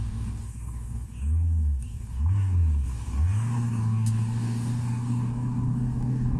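Off-road race buggy's V8 engine blipped twice, each rev rising and falling, then revved up and held at a steady high pitch under full throttle.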